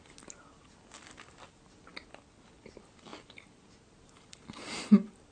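Close-miked chewing of a soft sweet yeast bun: small wet mouth clicks and light crackles. There is a brief hum about four and a half seconds in and a soft hiss near the end.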